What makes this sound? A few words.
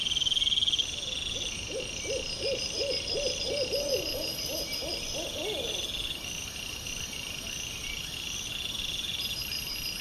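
insects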